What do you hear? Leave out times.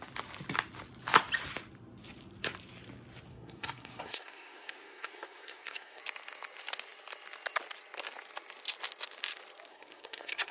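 Plastic bubble wrap crinkling and rustling as it is handled and pulled away from wrapped books, with light knocks and taps from the unpacking.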